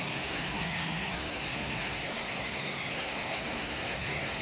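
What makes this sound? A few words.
fountain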